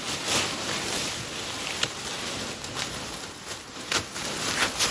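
Leafy branches rustling and crackling as a baby elephant pushes and tramples through them, with frequent sharp snaps of twigs.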